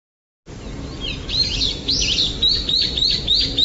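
Songbirds chirping, faint, after a brief silence at the start. The short high chirps grow louder and settle into a quick even series of about three a second.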